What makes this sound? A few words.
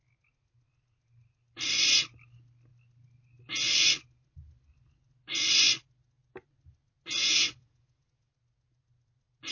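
barn owlet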